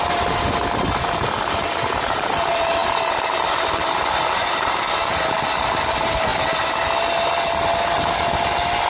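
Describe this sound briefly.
Razor E90 electric scooter's modified DC motor whining as the scooter accelerates.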